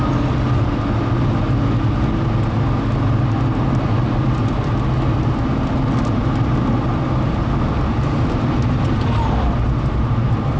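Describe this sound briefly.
Steady low road and engine noise inside a car cabin while driving down the highway.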